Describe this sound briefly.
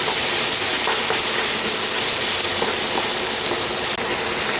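Sliced onions with garlic and ginger paste sizzling in hot mustard oil in a frying pan, stirred with a wooden spatula.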